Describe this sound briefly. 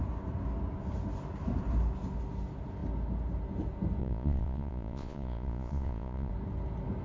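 tpc electric railcar running along the track, heard from the driver's cab: a continuous rumble of wheels on rail under a steady motor whine, with occasional short clicks.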